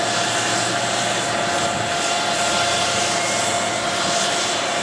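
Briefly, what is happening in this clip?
Jet airliner engines running steadily: an even rush of noise with one constant whine and no rise or fall.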